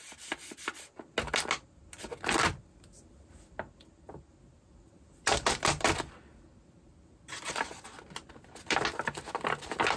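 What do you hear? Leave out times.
A stiff sheet of silver paper with a foil panel handled by hand.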